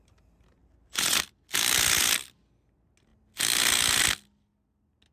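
Milwaukee M18 cordless impact driver hammering hub cap bolts down on a trailer axle hub, in three bursts: a short one about a second in, then two longer ones. The bolts are being snugged evenly all the way around over a new cap gasket.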